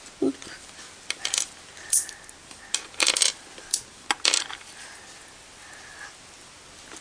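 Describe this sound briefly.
Plastic Lego bricks being pulled apart and set down on a wooden tabletop: irregular sharp clicks and short clatters.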